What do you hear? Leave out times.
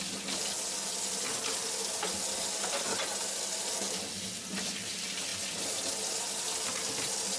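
Kitchen tap running steadily into a stainless steel sink while a colander and dishes are scrubbed and rinsed, with a few sharp knocks as they are handled.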